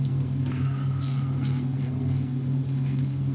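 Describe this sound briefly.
Edwin Jagger double-edge safety razor with a King C. Gillette blade scraping through lathered stubble in many short strokes against the grain, where the blade tugs a little. A steady low hum runs underneath.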